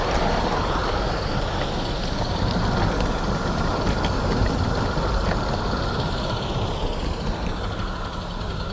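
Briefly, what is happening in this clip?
Small live-steam garden railway train running, heard from on board a wagon: the little wagons rattle and their wheels click over the track, with a hiss of steam from the locomotive.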